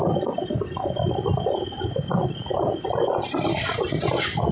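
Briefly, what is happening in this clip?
Road noise inside a moving car: a continuous, uneven rumble from the tyres and body, with a few brief hissing swells.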